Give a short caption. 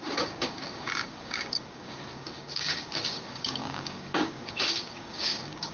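Scattered light clicks and taps from hands handling a laptop hard drive and its parts.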